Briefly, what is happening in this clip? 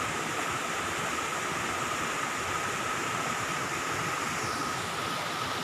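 Steady rush of water from a jungle waterfall and stream, with a thin high-pitched tone held steady through it.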